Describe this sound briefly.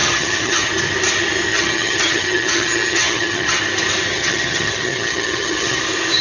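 Metalworking shop noise: a steady high machine whine over a low hum.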